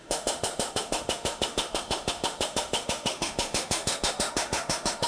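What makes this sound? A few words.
diaphragm pump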